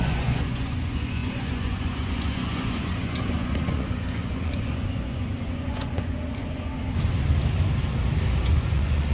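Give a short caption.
Steady rumble of road traffic from vehicles passing close by.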